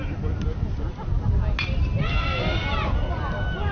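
A metal baseball bat hitting a pitched ball: a single sharp crack a little under two seconds in. A person's long shout follows just after, held for about a second and dropping in pitch at its end.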